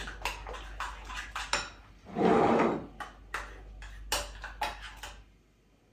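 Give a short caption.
A metal spoon clicking against a small glass bowl in quick repeated taps as a thick mayonnaise and yogurt sauce is stirred.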